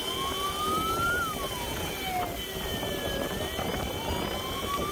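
Wailing siren of a motorcycle sidecar ambulance, its pitch rising slowly and dropping back quickly, then rising again near the end, over the steady rumble of motorcycle engines in traffic.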